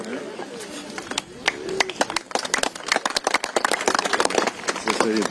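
Sharp, irregular clicks, several a second, growing dense from about a second in, over a background of murmuring voices.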